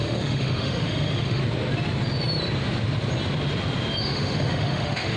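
Train rolling past at a street crossing: a steady low rumble with a few brief high wheel squeals, mixed with the motorbike engines of the crowded street.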